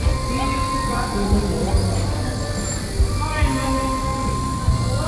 Sound of holiday and leisure tourists and residents, Dog, child, Binaural recordings
Bali District, New Taipei City, Taiwan, 1 July, ~17:00